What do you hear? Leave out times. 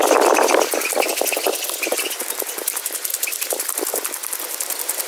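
Footsteps crunching on a gravel road.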